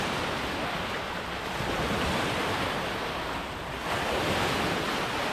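Wave pool surf washing up onto the sandy shore, with wind rumbling on the microphone.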